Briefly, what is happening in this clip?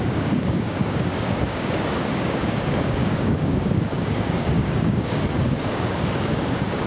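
Rough sea surf breaking and washing over rocks in a continuous rush, with wind buffeting the microphone.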